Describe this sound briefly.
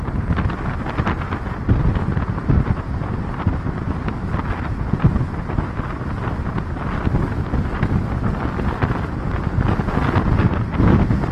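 Wind buffeting the microphone of a moving vehicle, with the vehicle's running noise underneath; the rumble rises and falls in gusts.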